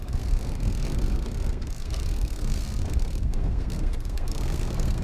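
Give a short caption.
Wind buffeting the microphone: a loud, steady, uneven low rumble with no distinct knocks or tones.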